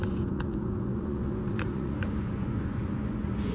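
Steady low rumble and hum of room noise, with a few faint clicks scattered through it.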